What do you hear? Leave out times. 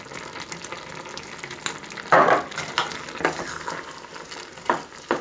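Apple pieces simmering in a stainless steel saucepan with a faint steady sizzle.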